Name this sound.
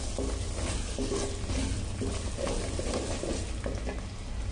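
stirring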